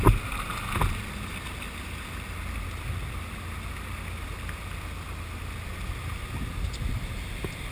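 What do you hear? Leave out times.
Aluminium rescue boat moving slowly through floodwater: a faint, steady low rumble with light water and wind noise.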